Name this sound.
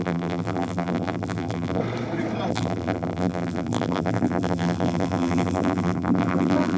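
SUV engine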